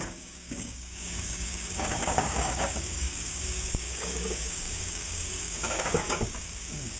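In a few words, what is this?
frying food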